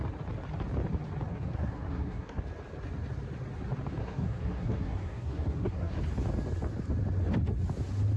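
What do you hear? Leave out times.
Small fibreglass boat running across chop behind a 70 hp Yamaha outboard: a loud rush of wind on the microphone over the low engine note, with frequent short knocks of the hull meeting the chop.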